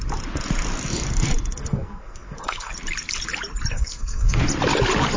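Lake water lapping and trickling against the side of an aluminum fishing boat, with scattered small ticks. It grows louder and splashier over the last second or so.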